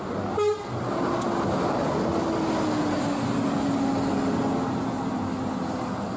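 Intercity coach bus engine running as the bus drives past and pulls away, its engine note sinking slowly, with road noise. There is a brief loud blip about half a second in.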